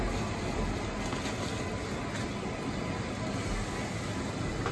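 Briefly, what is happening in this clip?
R62A subway car running along the track, heard from inside the car: a steady rumble and rattle.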